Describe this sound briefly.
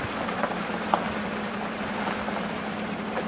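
Car driving along a back road, heard from inside: a steady engine and road noise with a low hum and a few small knocks and rattles.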